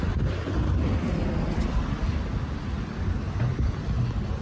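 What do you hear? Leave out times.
Road traffic on a busy multi-lane city road: a steady wash of car and bus engine and tyre noise.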